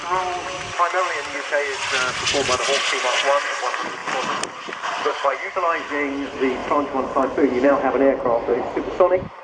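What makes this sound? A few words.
jet aircraft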